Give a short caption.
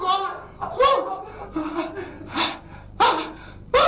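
Raised voices of a man and a woman in a scuffle: agitated talk.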